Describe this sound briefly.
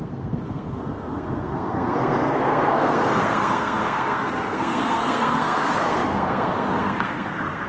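A vehicle passing by.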